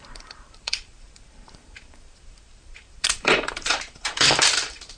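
Blue plastic drive assembly of a Life-Like HO scale model locomotive being pried apart: one light click about a second in, then several sharp plastic cracks and snaps from about three seconds in as the parts come apart and small gears spring loose.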